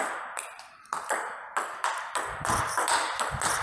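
Table tennis rally: a ball clicking back and forth off the rackets and the table in a quick run of sharp ticks as topspins are hit with a DHS Hurricane 3 Neo rubber. There is a short break just before a second in, then the rally starts up again.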